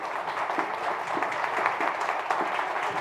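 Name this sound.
applause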